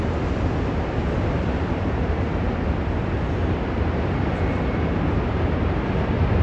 Soundscapes > Urban
Two Subway Train passing overhead on the Manhattan Bridge. I use this sound as background sound for videos set in a city.
Bridge, Cinematic, Free, Locomotive, Manhattan, Motorway, Movie, Passing, Public, Ride, Subway, Trains, Transport, Transportation